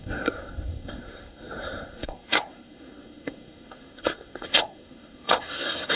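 A few sharp, separate clicks and knocks, the loudest about two and a half, four and three-quarter and five and a half seconds in.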